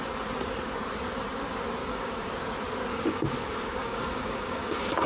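Honeybees buzzing steadily around an open hive. A sharp click comes about three and a half seconds in and a few more clicks near the end as a honeycomb frame is levered up with a hive tool and lifted out of the box.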